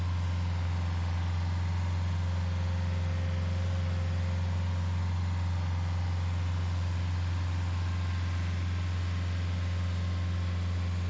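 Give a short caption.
Rayco RG50 stump grinder's engine running at a steady speed, a loud, unchanging low drone.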